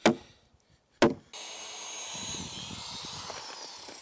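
Two hammer blows on a wooden sill beam, about a second apart, then a corded power tool starts and runs steadily against the timber.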